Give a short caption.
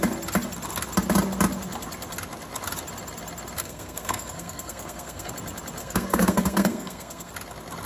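VMek Abacus+ counting and bottle-filling machine running.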